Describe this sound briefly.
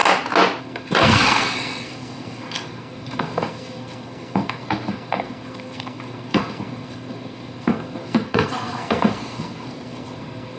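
Clatter and knocks of a snowblower's plastic fuel tank being handled and fitted back onto the engine.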